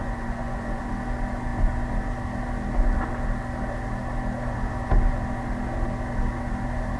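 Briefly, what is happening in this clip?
Steady low electrical hum with a few faint clicks scattered through it.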